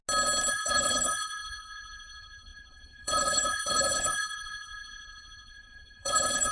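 Mobile phone ringing with an incoming call: a double ring repeated three times about three seconds apart, each ring fading away before the next.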